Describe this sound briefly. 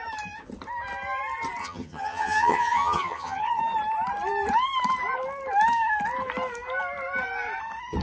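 Dog whining: high-pitched, wavering cries that run almost unbroken.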